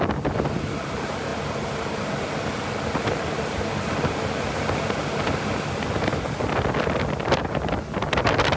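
Boat running at speed on twin Suzuki 300 V6 four-stroke outboards: a steady engine drone mixed with rushing wake water and wind on the microphone.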